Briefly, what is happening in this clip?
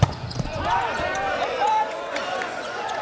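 Men's volleyball in an echoing gym.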